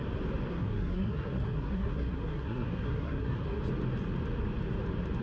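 Boeing 747-400 cabin noise while taxiing, heard from a window seat over the wing: the four GE CF6-80C2 engines running at low taxi thrust, a steady low drone with no sudden changes.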